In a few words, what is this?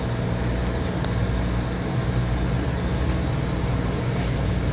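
plastic bag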